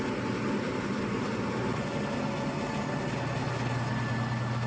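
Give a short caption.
Fendt 930 Vario tractor's six-cylinder diesel running steadily under load as it pulls a slurry tanker and injector past.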